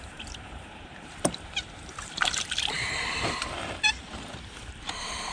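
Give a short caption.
Water splashing and handling knocks as a red-spotted grouper (akou) is lifted from the sea onto a kayak.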